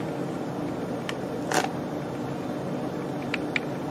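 Steady low background hum with a few faint, brief crinkles from a plastic tortilla package being handled.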